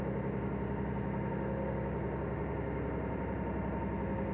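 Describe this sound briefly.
The Hakone pirate ship Victory's engine running, heard from inside the passenger cabin: an unchanging drone with a thin steady tone above it.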